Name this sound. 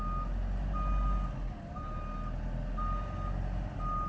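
reversing alarm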